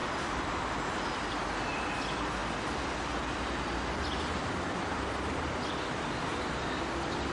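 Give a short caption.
Urban street traffic: a car drives past close by.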